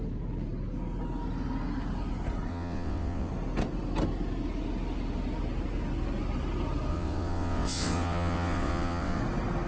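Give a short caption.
Vehicle and heavy construction-machinery engines running in a steady low rumble that slowly grows louder.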